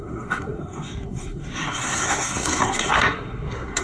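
A picture book's paper page being handled and turned: a soft rustle building from about two seconds in to a sharper swish near the end of the turn, then a light tap shortly before the end.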